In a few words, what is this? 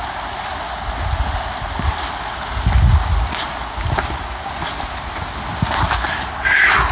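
footsteps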